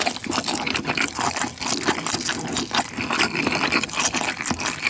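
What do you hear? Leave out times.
Close-miked chewing of a mouthful of spicy gopchang (intestine) fried rice.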